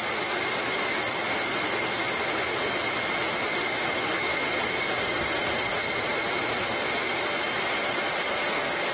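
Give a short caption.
Rotary bottle labeling machine and its bottle conveyor running at production speed on a bottling line.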